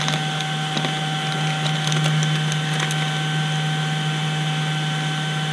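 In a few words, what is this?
plastic bag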